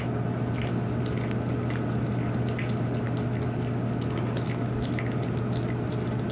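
Toy poodle chewing: faint, scattered wet clicks and ticks over a steady low hum.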